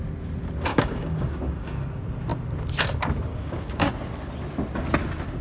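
HP Color LaserJet Pro M479 powering up: several sharp mechanical clicks and clunks from the printer's mechanism over a low steady hum.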